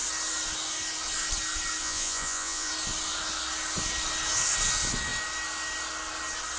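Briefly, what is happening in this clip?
Small electric hair trimmer running with a steady buzz while it is worked over the face and head, with scattered light knocks as it is handled.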